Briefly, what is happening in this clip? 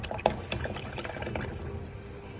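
Coconut milk pouring into a pot of boiling pandan agar mixture: liquid splashing amid a dense crackle of popping bubbles.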